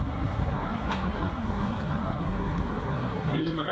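Steady low rumbling background noise, with the announcer's voice starting near the end.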